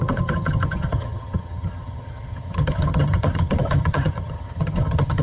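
Computer keyboard typing: a few keystrokes at the start, then a quick run of keystrokes about two and a half seconds in and another shorter run about four and a half seconds in, with pauses between.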